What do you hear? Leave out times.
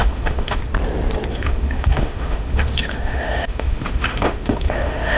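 Close-up crunchy biting and chewing of a crisp raw cucumber slice, a dense run of sharp crunches throughout.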